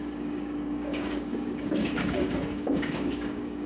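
Cats moving about on top of wooden kitchen cabinets: a few thumps and knocks of paws on the wood, a cluster about two seconds in and a sharper knock near three seconds.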